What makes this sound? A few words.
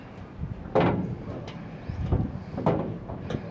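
footsteps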